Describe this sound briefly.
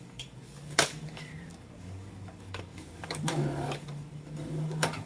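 Domestic electric sewing machine stitching patchwork fabric.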